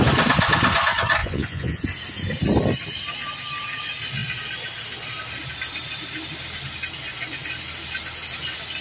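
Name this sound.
boat engine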